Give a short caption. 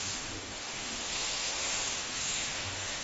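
Cloth duster rubbing across a chalkboard, wiping it clean in repeated sweeping strokes: a rough hiss that swells and eases with each stroke.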